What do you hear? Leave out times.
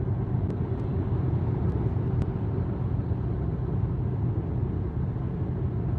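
Steady low road and engine rumble of a moving car, heard from inside the cabin.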